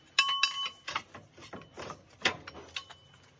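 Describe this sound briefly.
Steel pry bar clanking against the steel track chain links and idler wheel of a Komatsu excavator's undercarriage, as the thrown track is levered back onto the front idler. It makes a series of irregular metallic clanks, several ringing briefly.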